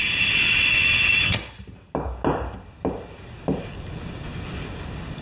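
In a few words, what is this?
air chuck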